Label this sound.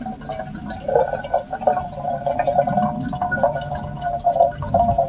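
pouring water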